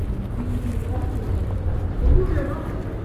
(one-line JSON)
{"title": "Ascolto il tuo cuore, città. I listen to your heart, city. Several chapters **SCROLL DOWN FOR ALL RECORDINGS** - It’s five o’clock on Saturday with bells in the time of COVID19: Soundwalk", "date": "2021-02-13 16:55:00", "description": "\"It’s five o’clock on Saturday with bells in the time of COVID19\": Soundwalk\nChapter CXXXI of Ascolto il tuo cuore, città. I listen to your heart, city\nSaturday, February 13th, 2021. San Salvario district Turin, walking to Corso Vittorio Emanuele II, then Porta Nuova railway station and back.\nMore than three months of new restrictive disposition due to the epidemic of COVID19.\nStart at 4:55 p.m. end at 5:36 p.m. duration of recording 40’53”\nThe entire path is associated with a synchronized GPS track recorded in the (kmz, kml, gpx) files downloadable here:", "latitude": "45.06", "longitude": "7.68", "altitude": "249", "timezone": "Europe/Rome"}